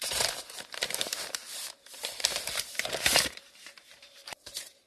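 A kraft padded mailer envelope being ripped open and crinkled by hand: two long stretches of tearing, crackling paper, the second ending a little past halfway, then a few light handling clicks as it quiets down.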